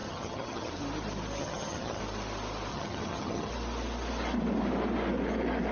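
Heavy rain pouring down. About four and a half seconds in, the sound turns louder and deeper, into a rumble.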